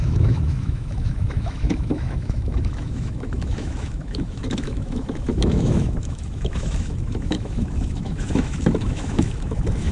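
Wind buffeting the microphone on a fishing kayak at sea, a steady low rumble, with water splashing and scattered small knocks against the hull.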